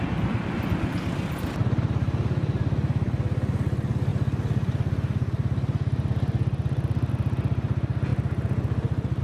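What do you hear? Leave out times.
Engines of heavy tank-transporter trucks in a military convoy running on a road.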